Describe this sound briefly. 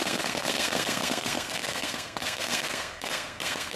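Firecrackers hung on a wooden rack going off in a dense, continuous crackle.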